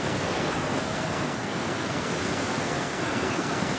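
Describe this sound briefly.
Torrential rain and strong wind of a severe tropical cyclone, a loud, steady noise with no let-up.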